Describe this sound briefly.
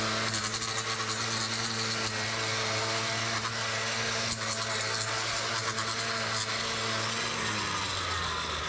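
Stick edger running with its spinning blade cutting a sidewalk and driveway edge.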